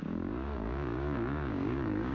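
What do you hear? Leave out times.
Motocross bike engine heard close up from the bike, revving up through the gears and dropping back again and again as the rider accelerates, shifts and rolls off the throttle.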